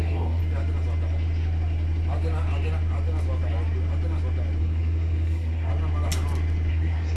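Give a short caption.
Alexander Dennis Enviro200 MMC single-deck bus with a Voith automatic gearbox, heard from inside the passenger saloon: the engine runs steadily with a deep hum, under passengers' talk.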